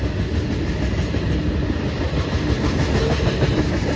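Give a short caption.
Freight train tank cars and boxcars rolling past close by: a steady low rumble and clatter of steel wheels on the rails.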